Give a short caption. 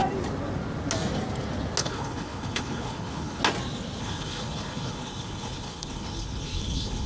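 Butcher's blade chopping into an animal carcass.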